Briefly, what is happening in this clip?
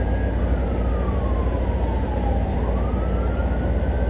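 A distant emergency-vehicle siren wailing.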